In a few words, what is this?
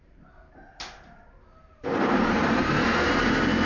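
power tool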